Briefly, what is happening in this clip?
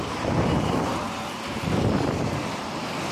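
Race convoy of cars driving past close by, a continuous rush of engines and tyres.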